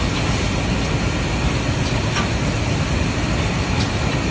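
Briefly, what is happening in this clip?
Automatic glass drilling machine running: a steady, even hiss and hum with occasional light clicks.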